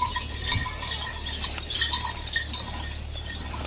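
Small metal bells on working bullocks jingling in an uneven rhythm as the animals walk, pulling a loaded sugarcane cart.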